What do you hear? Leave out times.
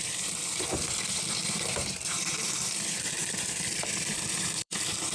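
Water gushing from the fill inlet into a top-loading washing machine's drum onto the laundry.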